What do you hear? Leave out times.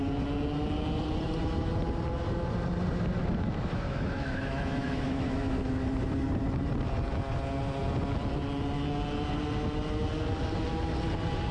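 Rotax two-stroke kart engine racing at full throttle. Its pitch climbs slowly.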